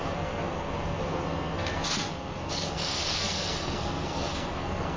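Spray-booth exhaust fans running with a steady hum. A few short bursts of hiss come in the middle.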